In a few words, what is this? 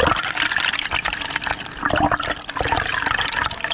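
scuba bubbles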